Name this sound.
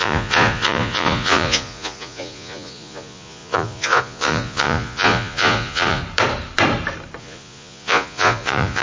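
chisel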